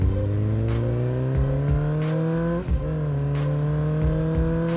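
Motorcycle engine accelerating hard. The pitch climbs steadily, drops briefly at a gear change about three seconds in, then climbs again.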